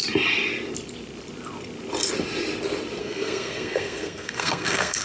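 Chewing food, with soft wet mouth sounds and scattered light clicks and crinkles from fingers handling a plastic food container and a cracker bag.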